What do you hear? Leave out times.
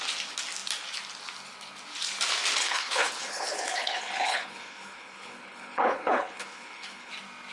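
Newspaper wrapping crinkling and rustling as it is handled.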